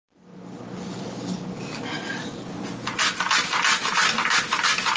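Onion being sliced on a plastic mandoline slicer: after a couple of seconds of faint room tone, quick repeated scraping strokes, about four a second, as the onion is pushed back and forth over the blade.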